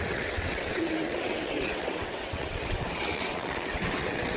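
Sea waves washing against shore rocks, with wind buffeting the microphone in an uneven low rumble.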